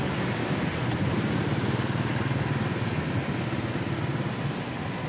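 Steady engine and road noise of a motorbike riding through city traffic.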